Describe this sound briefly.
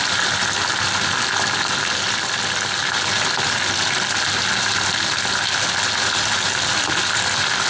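Chicken pieces frying in hot oil in a pan, a steady sizzle.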